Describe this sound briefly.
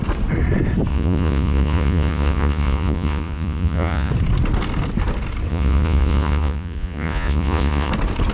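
Trek Rail 7 electric mountain bike riding down a dirt singletrack: tyres running over the trail with many small clicks and knocks from the bike rattling over bumps, under steady wind rumble on the camera's microphone.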